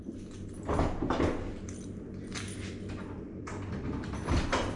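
Handling noise: a few knocks and clicks, with rustling in between, as objects are moved about by hand.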